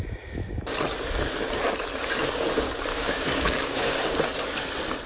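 Fat-bike tyres rolling through wet, boggy ground: a steady wet hiss that starts abruptly about half a second in.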